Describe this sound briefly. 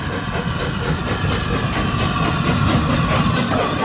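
Steam locomotive 60103 Flying Scotsman pulling away with a train, its exhaust beats and hissing steam growing steadily louder as it draws nearer.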